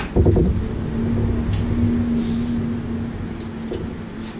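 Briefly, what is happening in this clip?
RAM modules pushed into a desktop motherboard's memory slots, the slot latches clicking several times.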